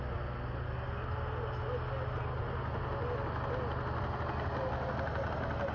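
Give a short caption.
John Deere 450J LGP crawler dozer's diesel engine running steadily under load as it pushes dirt, its note rising and falling with the throttle.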